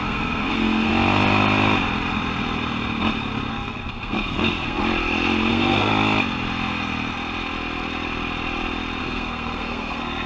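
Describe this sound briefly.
KTM 525 XC-W dirt bike's single-cylinder four-stroke engine running under way, its pitch climbing and dropping again and again as the throttle is opened and closed.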